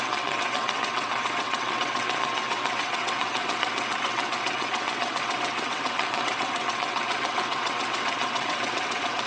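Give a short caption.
Metal lathe running steadily at speed while a tool bit takes a cut on a pulley blank, a constant mechanical whir with a few faint steady tones.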